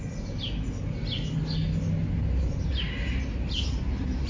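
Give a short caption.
Small birds chirping: short, quick chirps that slide downward in pitch, repeated at irregular intervals, over a low steady background rumble.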